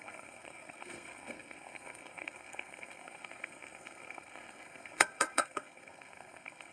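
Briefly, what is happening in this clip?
Chicken pieces sizzling in hot oil in a metal pot, with a steady frying crackle.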